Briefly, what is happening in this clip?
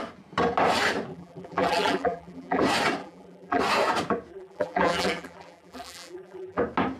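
Metal bench plane taking shavings off a wooden board in repeated push strokes.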